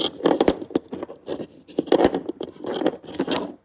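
Fingers rubbing and scraping right at the microphone in a series of loud bursts, with a few sharp clicks of dominoes being picked up and handled.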